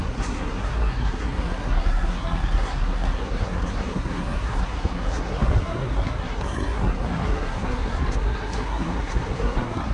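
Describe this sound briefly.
Steady city road traffic: a continuous low rumble of engines and tyres from passing vehicles.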